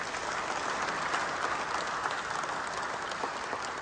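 Congregation applauding: many hands clapping together in a dense patter, loudest about a second in and easing off toward the end.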